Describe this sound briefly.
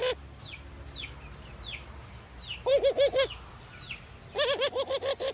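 Caged collared dove cooing.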